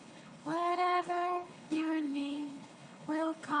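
A woman singing a repeated mantra unaccompanied: slow, held notes in three short phrases.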